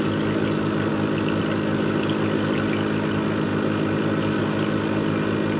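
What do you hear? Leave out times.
Aquarium pump humming steadily, with water trickling.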